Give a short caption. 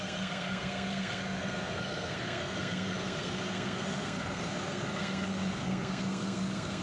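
Boeing 777's GE turbofan engines running as the airliner rolls past up close.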